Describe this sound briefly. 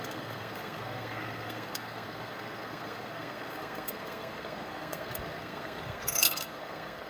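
Small metal clinks and taps of nuts, washers and bolts being handled and fitted on a steel drill-stand carriage plate, scattered over a steady background hum.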